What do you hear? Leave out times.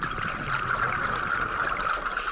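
Scuba diver breathing through a regulator underwater: a short hiss on each inhale, about five breaths in all, with the bubbling rumble of exhaled air between them, over a steady high-pitched hum.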